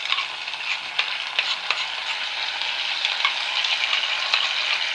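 Onions, chana dal and peanuts frying in hot oil in a pan: a steady sizzle with small, scattered crackles.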